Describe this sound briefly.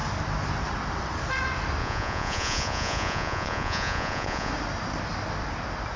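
A football thudding as it is struck.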